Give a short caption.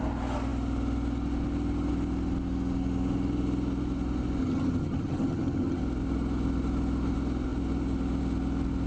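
Suzuki V-Strom 650's V-twin engine running.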